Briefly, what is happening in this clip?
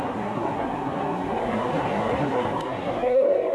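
Articulated city trams passing on street track: a steady, loud rumble of wheels on rails.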